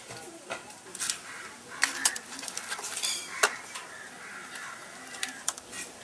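Scattered sharp clicks and light clatter of crab shells being handled against plastic crates.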